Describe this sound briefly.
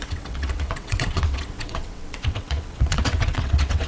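Typing on a computer keyboard: quick runs of keystroke clicks with a few short pauses, over a low steady hum.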